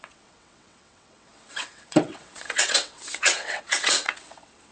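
Ramset powder-actuated nail gun worked by hand after oiling. A sharp clack comes about two seconds in, followed by about two seconds of metallic sliding, clacking and rattling.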